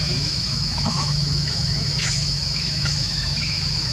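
Forest insects droning steadily at one high pitch, over a low steady hum, with a faint tick about two seconds in.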